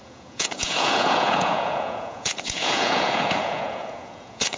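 Three shots, about two seconds apart, from a Glock 30 .45 ACP pistol fitted with a dry YHM Cobra M2 suppressor, firing Winchester jacketed hollow points. Each suppressed shot is followed a fraction of a second later by a second sharp crack and then a long fading echo.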